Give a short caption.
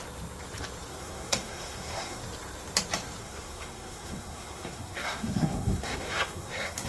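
A spoon stirring thick curry sauce and spinach in a hot metal frying pan: scattered sharp clicks and scrapes of the spoon against the pan over a steady low sizzle.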